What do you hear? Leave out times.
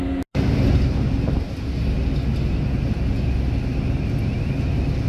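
Steady low drone of a container ship's machinery with a constant hum, and wind rumbling on the microphone.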